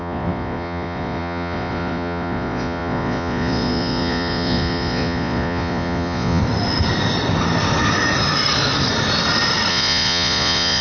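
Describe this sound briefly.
Class 60 diesel locomotive 60063 running light engine and approaching, getting steadily louder throughout.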